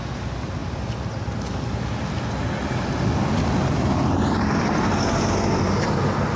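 A road vehicle passing by, its engine and tyre noise swelling to a peak about three and a half to four and a half seconds in and fading away.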